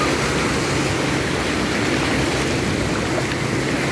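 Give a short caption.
Small sea waves breaking and washing up a gently sloping sandy beach: a steady rushing surf.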